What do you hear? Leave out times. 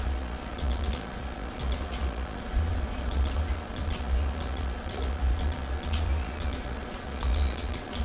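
Computer mouse button clicking again and again, each click a quick press-and-release pair, in irregular runs, over a faint low rumble.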